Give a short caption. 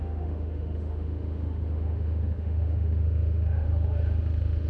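Busy pedestrian street ambience: passers-by talking in the background over a steady low hum.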